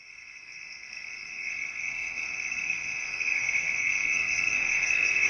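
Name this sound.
insect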